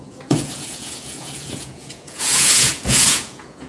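A paintbrush dry-brushed with black paint, its bristles rubbing against a surface. There is a soft knock about half a second in, then light scrubbing, then two louder rubbing strokes near the end.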